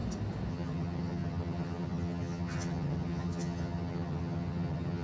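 Steady low rumble and hum of background noise, with a few faint high ticks.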